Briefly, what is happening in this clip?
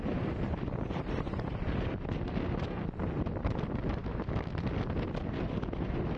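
Wind buffeting the microphone on a moving motorcycle, a steady loud rush with road and motor noise underneath.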